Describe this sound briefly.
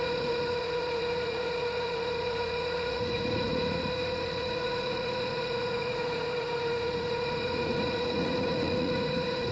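RC helicopter's motor and rotors whining at a steady, unchanging pitch, heard from a camera mounted on the helicopter.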